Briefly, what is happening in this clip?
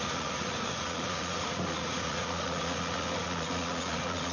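Hyundai crawler excavator's diesel engine running steadily under working load, with scattered knocks and scrapes of stones as the bucket works a rock pile.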